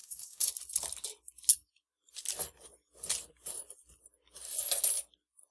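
A small metal luggage lock and keys being handled, giving a string of short, irregular clinks and rattles.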